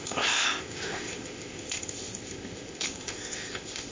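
Small objects being handled: a sharp click, then a brief rustle, then two more clicks about one and a half and two and a half seconds in, over a steady low room hum.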